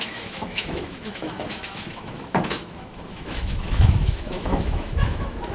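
Indistinct voices and movement of a small group walking down a corridor, with one sharp click about two seconds in, then low rumbling handling noise in the second half.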